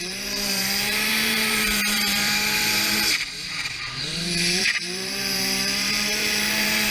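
Snowmobile engine held at high revs while riding through deep powder, easing off briefly about three and a half seconds in and revving back up to a steady pitch.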